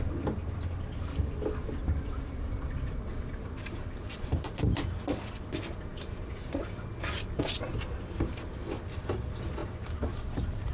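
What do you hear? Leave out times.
Scattered light taps, knocks and scrapes of cats' paws and claws moving on wooden shelves.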